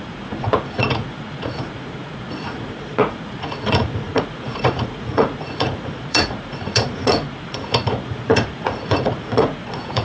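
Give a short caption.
Irregular sharp metallic clinks and taps of small steel parts being handled in a bench vise.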